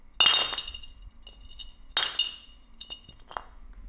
Sound effects > Objects / House appliances
Glass bottle dropped on concrete floor
A glass wine bottle being gently dropped on a concrete floor (in the recycling room). Recorded with a Zoom H1.
Crash, Glass, Bottle, Concrete, Floor, Impact, Dropping, Drop